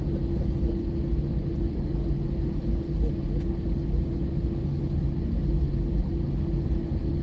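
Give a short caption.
Steady low rumble inside the cabin of an Airbus A320-family airliner taxiing with its jet engines at idle, with a constant droning tone over it.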